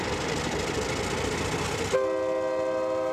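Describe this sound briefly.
A Leslie K-5LAR24 five-chime air horn on an Alco C420 diesel locomotive. It follows a steady rumble and hiss from the standing locomotive.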